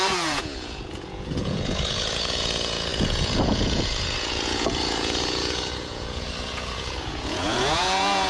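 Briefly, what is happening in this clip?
Two-stroke petrol chainsaw revving up and dropping back several times.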